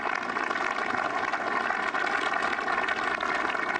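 Steady hum and hiss with several held tones, like a motor or pump running, unbroken throughout.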